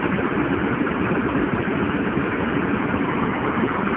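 Steady background noise: an even hiss and low hum with no distinct clicks or other events.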